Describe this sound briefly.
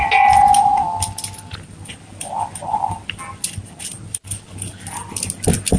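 A wooden rolling pin rolls atta dough flat on a wooden board.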